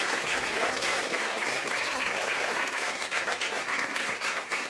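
Theatre audience applauding, a steady dense clapping.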